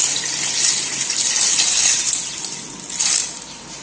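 Water pouring in a stream into a metal cooking pot over raw mutton pieces, splashing and hissing, then tapering off about three seconds in as the pouring stops.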